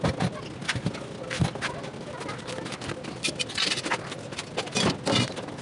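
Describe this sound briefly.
Clicks and knocks from hands working on an old refrigerator cabinet converted into an incubator.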